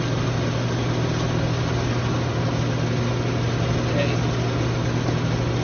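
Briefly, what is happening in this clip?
Steady low mechanical hum over a constant background noise, unchanging throughout.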